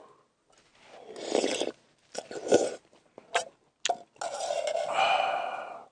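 A man eating hot stew straight from a metal camping pot: several noisy slurps, and a couple of sharp clicks of utensils against the pot partway through.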